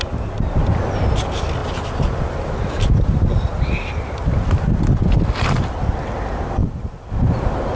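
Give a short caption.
Rustling, scraping and scattered clicks from the hand-held camera being handled and moved close to its microphone, over an uneven low rumble.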